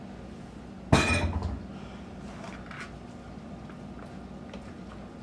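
One sharp, ringing clink of a dish or cup being set down on a hard counter about a second in. It is followed by a few faint clicks of a wooden spoon tossing salad in a mixing bowl.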